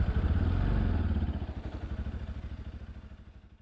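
Motorcycle engine running as the bike is ridden, a rapid even low pulsing, loudest in the first second or so and then fading away toward the end.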